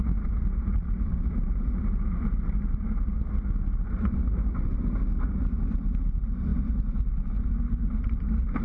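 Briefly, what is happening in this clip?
Steady rush of wind and road noise on a bicycle-mounted action camera during a fast downhill road descent: a deep, continuous rumble with a hiss of tyres on asphalt above it.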